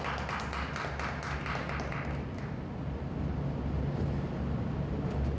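Audience clapping in quick, sharp claps for the first couple of seconds, fading out, then starting again near the end, over a steady low hum.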